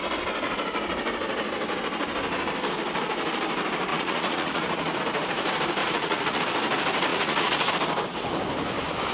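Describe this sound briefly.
Hunslet 0-6-0 tank steam locomotive working hard up a steep gradient, its exhaust beats growing steadily louder as it approaches.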